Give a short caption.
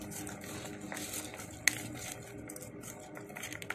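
Bare hand squeezing and mixing chopped raw onions, green chillies and garlic in a stainless steel bowl.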